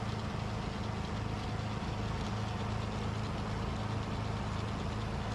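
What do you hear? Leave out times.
International 1256 tractor's turbocharged six-cylinder diesel running steadily under load, a continuous even drone, as it powers a Schweiss snow blower throwing snow.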